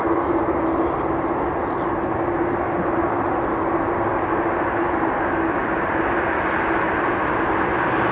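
Boeing 747-400's four turbofan engines running at low thrust as the airliner rolls slowly onto the runway: a steady jet rumble with a single steady whining tone, growing slightly louder near the end as the engines begin to spool up for takeoff.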